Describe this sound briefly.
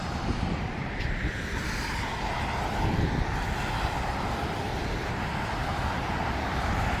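Road traffic: cars driving past on a two-lane road over a steady rush of noise.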